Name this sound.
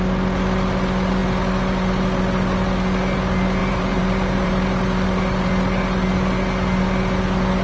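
skid steer engine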